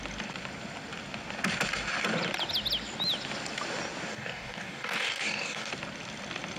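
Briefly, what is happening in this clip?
An aspen tree, gnawed through by a beaver, cracking and crashing down through the branches.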